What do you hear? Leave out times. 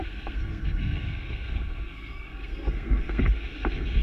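Wind rushing and buffeting over the microphone in paraglider flight, a loud, steady low rumble.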